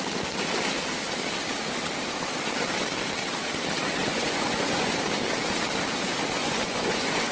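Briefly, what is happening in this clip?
Heavy rain falling steadily as an even hiss.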